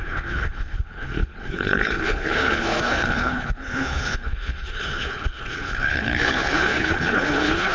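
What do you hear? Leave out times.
Yamaha YZ125 two-stroke single-cylinder engine revving hard and dropping back again and again as the throttle is opened and closed, with many brief sharp dips in level.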